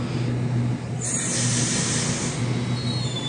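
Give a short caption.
Waratah double-deck electric train standing at the platform with a steady electrical hum, broken by three short bursts of air hissing.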